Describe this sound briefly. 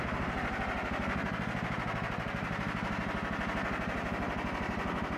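John Deere 180 lawn tractor engine running steadily soon after a cold start, having sat unused for over three months.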